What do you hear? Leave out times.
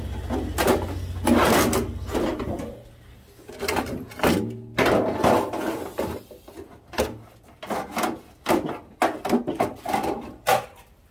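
Sheet-steel outer cover of a microwave oven being worked loose and lifted off its chassis: many separate knocks and metallic clatters, irregular throughout.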